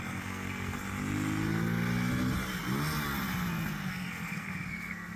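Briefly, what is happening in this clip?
Suzuki DR200 dirt bike's single-cylinder four-stroke engine running while it is ridden.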